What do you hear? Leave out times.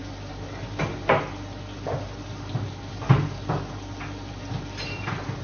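Kitchen clatter: a scattering of sharp knocks and clinks of utensils and dishes.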